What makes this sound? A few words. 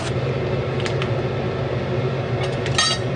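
frying pan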